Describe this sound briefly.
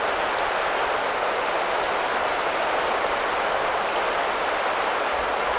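Shallow rocky mountain stream running steadily over stones.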